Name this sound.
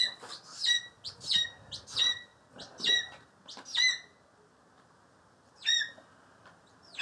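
eagle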